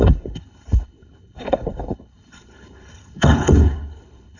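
Several knocks on an IKEA Malm bed's particleboard panel as a round cam-lock fitting is tapped down into its hole, with the loudest two close together about three and a half seconds in.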